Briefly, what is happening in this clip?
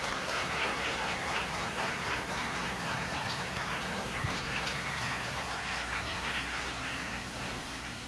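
Audience applauding.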